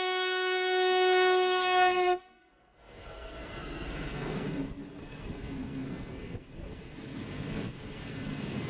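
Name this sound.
freight train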